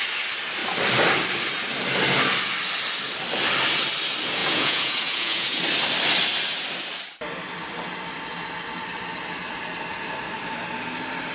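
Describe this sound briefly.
Steam locomotive hissing loudly as it lets off steam.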